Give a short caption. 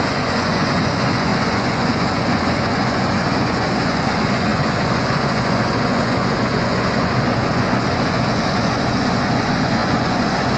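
Combine harvester running steadily under load, a continuous engine and machinery noise with no breaks or changes in pitch.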